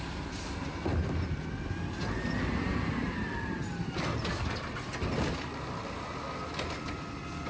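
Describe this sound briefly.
Automated side-loading garbage truck with a compressed-natural-gas engine pulling up and working its arm to lift and tip recycling carts. The engine revs up and down repeatedly, with sharp clanks from the arm and carts and short hisses of air.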